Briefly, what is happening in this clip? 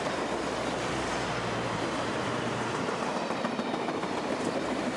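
Passenger railcars passing close by at speed: steady loud rolling noise of steel wheels on the rails.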